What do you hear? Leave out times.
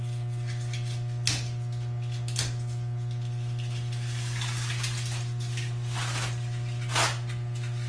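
Steady low electrical mains hum, with the scraping and rustling of a cable's outer sheathing being peeled back and pulled down by hand, and a few light knocks.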